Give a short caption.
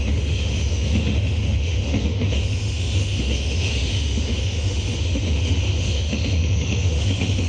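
Double-stack intermodal freight train's container cars rolling past: a steady low rumble of steel wheels on rail with a hiss above it.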